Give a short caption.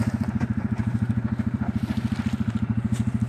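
Side-by-side UTV engine running as the vehicle drives up, growing steadily louder.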